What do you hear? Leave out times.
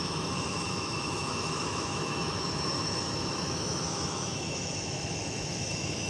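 Jet aircraft on the ramp running steadily, a constant whine with several held high tones over a broad rumble.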